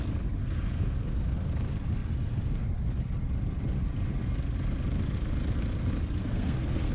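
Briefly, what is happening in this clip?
KTM 690 Enduro's single-cylinder engine running steadily under way, its pitch shifting a little with the throttle, under a heavy low rumble of wind on the microphone.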